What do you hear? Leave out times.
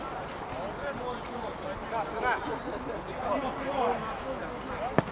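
Football players shouting across an outdoor pitch.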